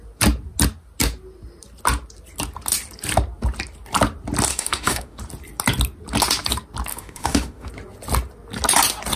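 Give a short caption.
Glossy glitter slime being pressed and kneaded by hand, giving a run of irregular sharp, wet clicks and pops.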